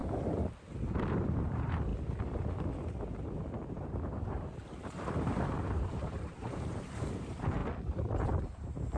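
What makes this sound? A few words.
wind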